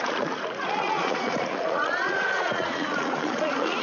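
Steady splashing of a child swimming face-down and flutter-kicking, heard from a camera at the waterline, with high gliding voices over it from about a second in.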